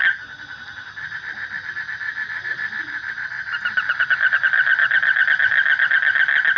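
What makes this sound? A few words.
frog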